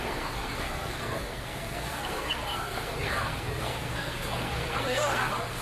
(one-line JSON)
{"title": "彰化三民批發市場, Changhua City - Walking in the wholesale market", "date": "2017-03-18 09:14:00", "description": "Walking in the wholesale market", "latitude": "24.09", "longitude": "120.55", "altitude": "22", "timezone": "Asia/Taipei"}